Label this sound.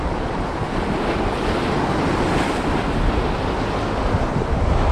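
ocean waves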